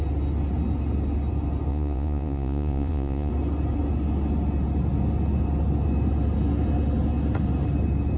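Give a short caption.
Steady airliner cabin noise from an Airbus A320-family jet in flight: a loud, even low rumble of engines and airflow.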